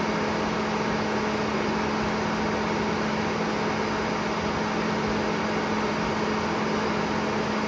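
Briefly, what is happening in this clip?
An engine running steadily at one constant speed.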